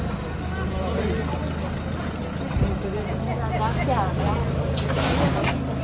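Street ambience: scattered voices of passers-by over a steady low engine-like hum, with a single short thump near the middle.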